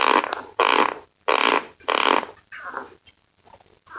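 A person's faint breathy throat sounds: four short bursts, evenly spaced in the first two and a half seconds, then a fainter fifth.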